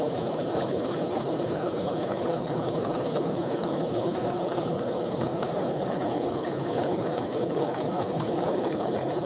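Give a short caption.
Steady road and wind noise inside a car's cabin cruising at highway speed.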